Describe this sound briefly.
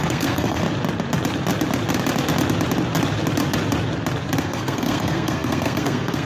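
Aerial fireworks display: rapid, overlapping bangs and crackles of shells bursting.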